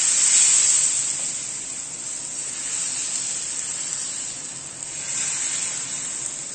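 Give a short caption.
Thin ragi dosa batter sizzling as it is ladled onto a hot griddle, rising in three surges as successive pours hit the pan and settling to a softer, steady sizzle between them.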